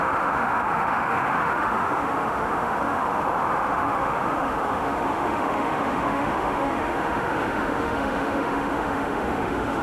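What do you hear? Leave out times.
Steady road traffic noise at a wide intersection, an even hiss of passing cars with a faint constant hum underneath.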